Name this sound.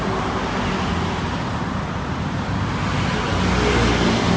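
traffic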